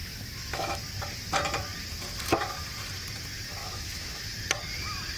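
Sticks and wood shavings being handled and set in a metal mesh fire basket for lighting: a few sharp wooden and metal clacks about a second apart, with light rustling. A steady high tone and a low rumble sit underneath.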